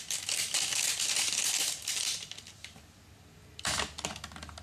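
Plastic Pyraminx (triangle puzzle) being twisted by hand: a rapid run of plastic clicks for about two and a half seconds, then two single knocks.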